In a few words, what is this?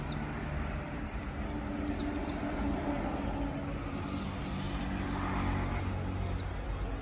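truck engine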